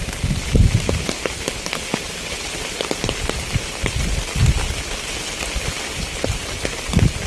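Rain falling: a steady hiss with many separate drops ticking close by, and a few low rumbles, the strongest about half a second in and near the end.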